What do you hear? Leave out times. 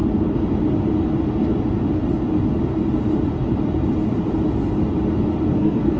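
Boeing 737-9 Max with its CFM LEAP-1B engines running steadily, heard as an even drone inside the cabin with a constant low hum, without spooling up.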